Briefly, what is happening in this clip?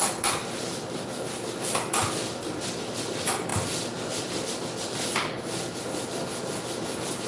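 Small paint roller rolling thick black ambient-light-rejecting screen paint onto a wall, a steady rubbing sound with a few brief louder clicks along the way.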